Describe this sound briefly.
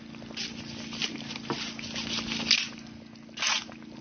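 Aluminium foil crinkling in a string of short rustles as metal tongs grab and shift foil-wrapped baked potatoes in a slow cooker crock.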